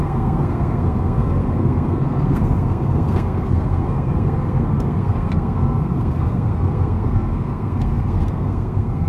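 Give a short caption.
Car driving on a tarmac road, heard from inside the cabin: a steady rumble of engine and tyre noise.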